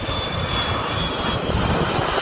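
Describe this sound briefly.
Airbus A330-200 airliner landing, its twin turbofan engines' high whine sliding down in pitch as it approaches and passes, growing steadily louder.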